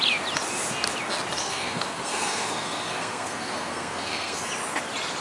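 Outdoor ambience: a steady background hiss with small birds chirping on and off.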